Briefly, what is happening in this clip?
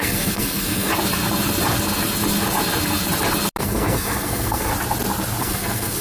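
Chicken and tomato sauce bubbling and simmering in a stainless steel pot, with a wooden spoon stirring through it and knocking against the pot.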